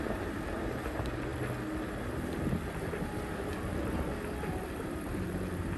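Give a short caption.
Steady rush of wind and road noise on a camera riding along with a road bicycle on a paved lane.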